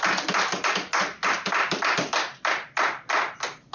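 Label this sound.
clapping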